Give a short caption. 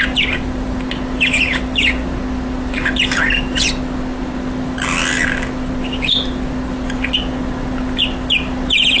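A budgerigar chattering.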